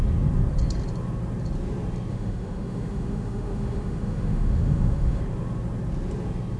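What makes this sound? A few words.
drone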